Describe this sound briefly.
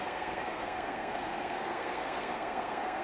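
The Blue Pullman high-speed train, hauled by a Class 43 diesel power car, passes at speed.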